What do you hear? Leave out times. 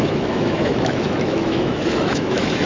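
River water lapping on a sandy shore with wind on the microphone: a steady rushing noise, with a few faint ticks.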